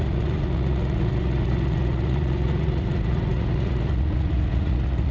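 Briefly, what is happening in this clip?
1998 Harley-Davidson Road Glide's air-cooled V-twin engine running under way, heard from a bike-mounted camera.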